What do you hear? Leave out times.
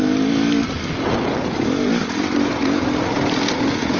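Enduro dirt-bike engine revving up and down with the throttle, heard close up from on the bike as it is ridden, with occasional sharp knocks and clatter.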